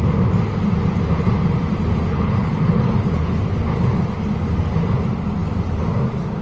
Porto, Rua da Senhora das Verdades - woman cleaning stairs
Oporto, Portugal, 13 October 2010